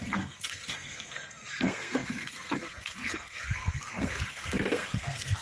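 Wooden rowboat being rowed with bamboo oars: water sloshing and splashing around the oar blades and hull, with a few sharp knocks.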